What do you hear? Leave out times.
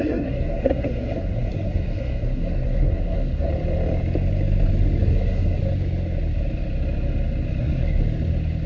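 Off-road vehicle engine running at low trail speed, its pitch rising and falling as the throttle opens and closes. Rattles and scrapes come through as it bounces over the rough dirt trail.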